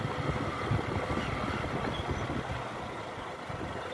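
Motorcycle engine running steadily as the bike rides along, mixed with a rushing noise of wind.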